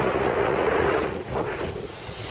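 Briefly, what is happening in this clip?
Wind rushing over the microphone of a camera carried on a paraglider in flight.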